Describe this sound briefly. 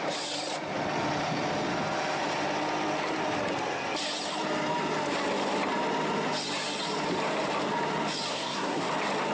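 Forestry harvester head at work: the base machine's engine and hydraulics run steadily.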